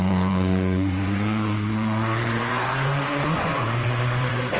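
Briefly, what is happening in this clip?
Toyota GR Yaris rally car's turbocharged three-cylinder engine running hard as it drives past.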